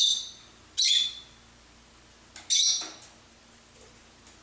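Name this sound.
parrot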